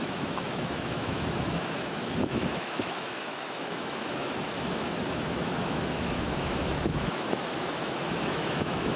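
Hurricane wind and heavy rain: a steady, dense hiss of driving rain and wind, with low wind buffeting on the microphone that comes and goes in gusts.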